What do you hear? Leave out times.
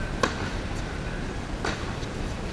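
Tennis ball being hit back and forth in a baseline rally.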